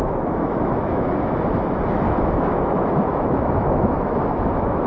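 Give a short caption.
Whitewater rapids rushing close around a kayak. The river runs at about 600 cfs.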